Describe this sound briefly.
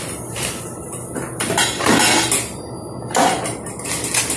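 Metal utensils clinking and knocking against a stainless steel cooking pot in scattered, irregular strikes.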